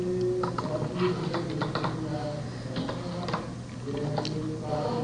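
Computer keyboard typing: a string of irregularly spaced key clicks as a web address is typed.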